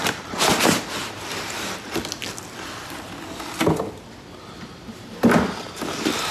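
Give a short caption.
Cardboard shipping box being unpacked by hand: packing tape torn and cardboard and packing rustling and crinkling, in irregular sharp rips.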